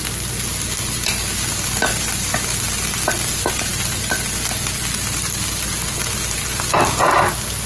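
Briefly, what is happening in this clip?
Sliced onions sizzling steadily in a frying pan as grated carrot is added and stirred in with a wooden spoon. Scattered taps and scrapes of the spoon against the pan.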